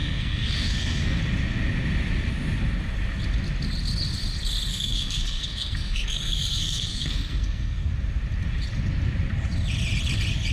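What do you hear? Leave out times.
Onboard sound of an electric go-kart at speed on a smooth concrete floor: a steady low rumble, with the tyres squealing in repeated bursts as it slides through the corners.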